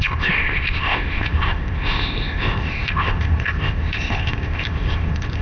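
Chewing and crunching on sweet potato crisps, with sharp crackles from the snack packet being handled. A steady low hum runs underneath.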